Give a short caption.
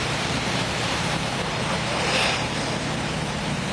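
Landing craft engines droning steadily while their propellers churn the water of a flooded well deck, with a rush of water and a few brief surges of hiss.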